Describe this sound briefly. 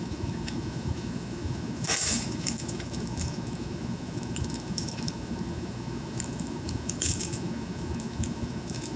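Fishing lures and their metal treble hooks clinking and jingling as they are handled, mostly faint, with a few sharper clacks.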